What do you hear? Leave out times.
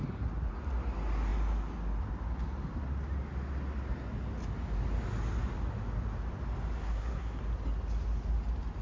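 Road traffic passing on a busy street: a continuous low rumble of engines and tyres.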